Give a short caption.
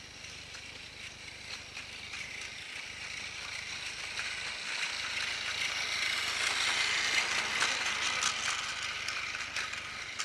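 Battery-powered TOMY Plarail toy train, its small geared motor whirring and its wheels clattering over plastic track.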